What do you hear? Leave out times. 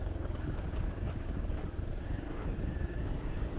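Motorcycle engine running steadily at low speed over a rough stone and dirt track, with a heavy, constant wind rumble on the helmet-mounted microphone.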